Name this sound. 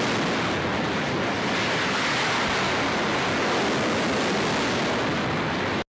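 missile launch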